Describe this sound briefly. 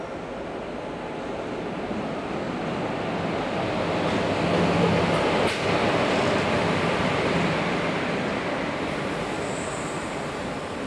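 Electric-hauled passenger train rolling into the station past the platform.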